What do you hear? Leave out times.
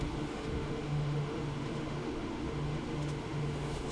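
Steady background hum with a faint high whine.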